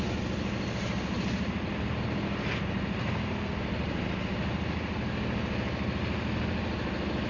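Outrigger fishing boat's (bangka's) engine running steadily, a low, even drone.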